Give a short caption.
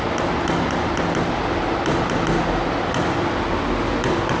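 Writing on a greenboard: irregular sharp ticks and taps as the writing tip strikes the board with each letter, over steady faint room hum.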